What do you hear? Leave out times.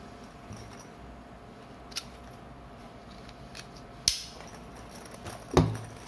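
Under Armour Storm1 waist bag being handled: its strap and hardware make scattered small clicks and taps.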